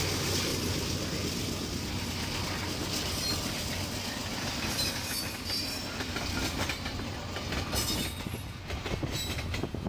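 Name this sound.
freight train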